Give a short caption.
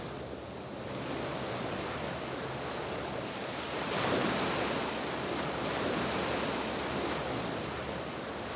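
Sea surf washing up a sandy beach.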